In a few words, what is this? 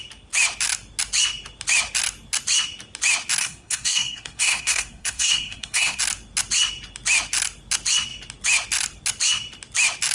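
camera shutter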